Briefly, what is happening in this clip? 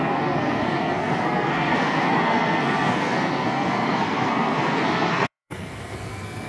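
Steady noise of jet aircraft running on an airport apron.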